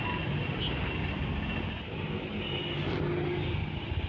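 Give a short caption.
Busy road traffic: truck diesel engines, minibuses, cars and motorcycles running and passing in a steady low rumble.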